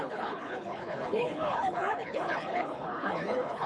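Several people talking at once: lively, overlapping chatter from a group of voices.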